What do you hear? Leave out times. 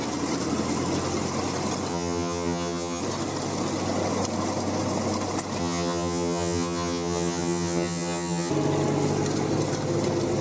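Ursus C-360 3P tractor's three-cylinder Perkins diesel engine running steadily while pulling a seed drill.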